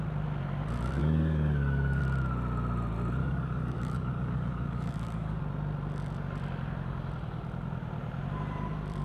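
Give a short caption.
Engine of the vehicle carrying the camera, running at low speed in traffic.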